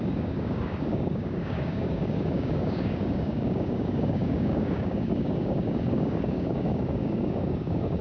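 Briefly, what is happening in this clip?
Steady wind rush on the microphone of a Honda Gold Wing motorcycle riding at road speed, mixed with the bike's running.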